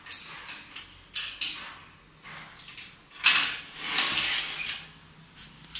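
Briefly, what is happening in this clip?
Stainless-steel wire kitchen pull-out baskets sliding in and out on Godrej drawer slide channels, the metal wire rattling and scraping in a series of short bursts.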